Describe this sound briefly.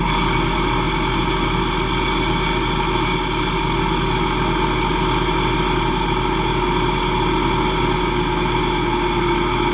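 Small CNC lathe spindle running at 2500 RPM while a Walter CCGT09T301-FN2 carbide insert turns an aluminium bar at a light 0.005" cut: a steady machine whine over a low hum.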